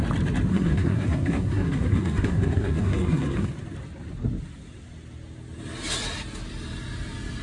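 Spinning cloth brushes of a tunnel car wash scrubbing against the car body, heard from inside the car: a loud, heavy rumble that drops off about three seconds in, leaving a quieter machinery hum. A short knock follows, and a brief hiss comes a little later.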